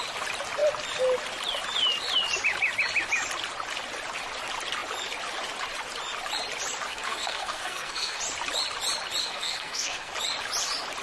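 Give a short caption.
Nature ambience of a flowing stream with birds: a steady water rush with high chirps throughout.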